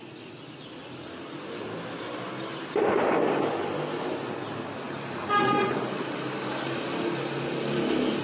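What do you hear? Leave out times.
Four sudden heavy bangs, each trailing off in a rumbling echo.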